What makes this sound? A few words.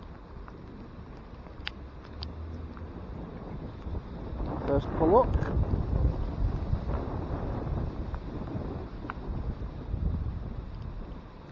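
wind noise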